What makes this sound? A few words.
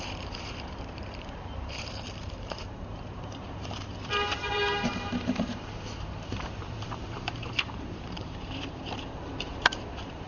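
plastic bag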